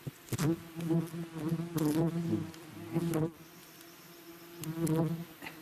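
Swarm of agitated giant honey bees buzzing steadily around the microphone. About four times, a single bee flies close past, making a brief, louder buzz that rises and falls in pitch.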